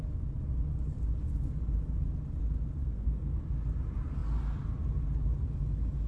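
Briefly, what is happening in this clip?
Car driving along a road, heard from inside the moving car: a steady low rumble of engine and road noise.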